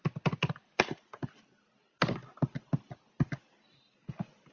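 Computer keyboard being typed on: a string of irregular, separate key clicks as a word is typed out one key at a time.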